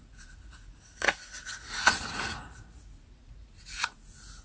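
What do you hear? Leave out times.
Pages of a thick softcover book being turned by hand: faint paper rustles and small flicks and ticks as leaves are lifted and let fall, in irregular bunches.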